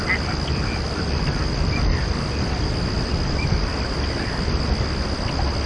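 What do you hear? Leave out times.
A low steady rumble with a few faint bird chirps.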